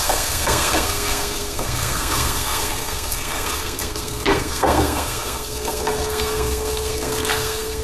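Mutton pieces in spiced mustard oil sizzling in a steel kadhai as a wooden spatula stirs and scrapes them through the masala. Two sharp knocks of the spatula against the pan come about halfway through. A faint steady hum runs underneath.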